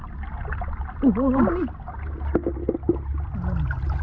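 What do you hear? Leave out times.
Muddy floodwater gushing steadily out of a culvert pipe.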